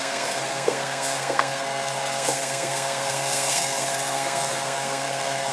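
Onion and garlic sizzling steadily in butter and oil in a steel pot, with a few light clicks of a spoon against the pot as cornstarch is stirred in, over a steady low hum.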